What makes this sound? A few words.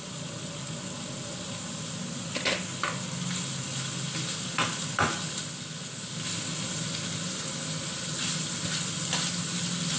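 gas stove igniter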